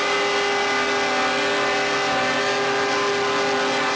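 Several truck air horns sounding together as one long, loud chord of steady tones, with individual horns dropping out and coming back in.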